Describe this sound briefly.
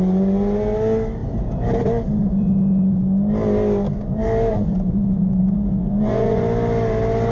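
Subaru WRX STI's turbocharged flat-four engine, heard from inside the cabin, driven hard on an autocross course.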